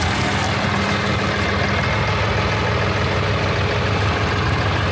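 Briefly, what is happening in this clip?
Massey Ferguson compact tractor's diesel engine running steadily as it works with its front loader, the engine note shifting a few times.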